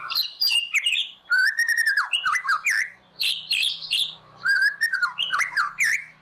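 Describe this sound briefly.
White-rumped shama singing.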